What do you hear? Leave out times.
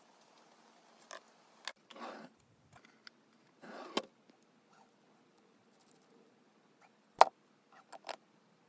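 Short scratchy bursts of hand-sanding a small poplar lure part with folded sandpaper, mixed with scattered light clicks and knocks of tools and parts handled on the bench.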